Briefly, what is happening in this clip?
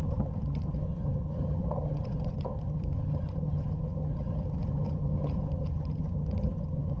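Bicycle ridden at race pace: a steady rush of wind on the microphone over the rumble of the tyres.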